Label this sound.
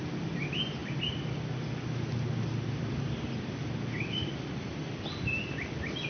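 bird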